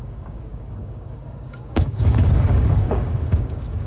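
Fireworks display: an aerial shell bursts with a sharp boom about two seconds in, followed by a rolling rumble, with two more sharp bangs near the end.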